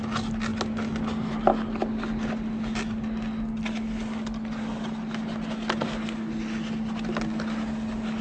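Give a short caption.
Handling noises from work on a model at a bench: scattered light clicks, taps and scrapes, with a few sharper knocks, over a steady hum.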